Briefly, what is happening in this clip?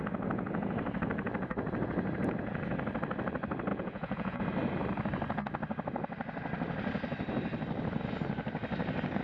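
Boeing CH-47F Chinook tandem-rotor helicopter approaching, its twin rotors beating in a rapid, steady chop.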